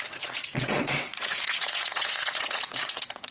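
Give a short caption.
Crinkling of small yellow plastic blind-bag wrappers being handled and squeezed open.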